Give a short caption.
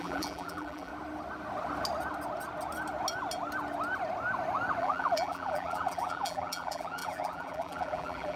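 Emergency-vehicle siren on a busy road.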